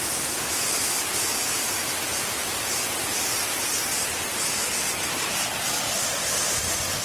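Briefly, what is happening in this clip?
Loud, steady rushing noise of wind buffeting the microphone, mixed with the rush of moving water.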